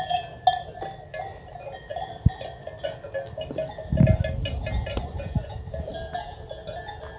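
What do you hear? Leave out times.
Cattle bells on collared cattle clanking and ringing almost without a break as the herd moves, with a few soft low thumps.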